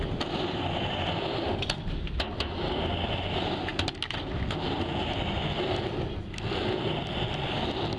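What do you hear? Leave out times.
Skateboard wheels rolling back and forth across a mini ramp.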